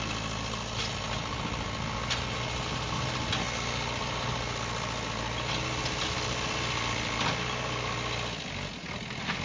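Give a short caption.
JCB backhoe loader's diesel engine running steadily while the machine works soil.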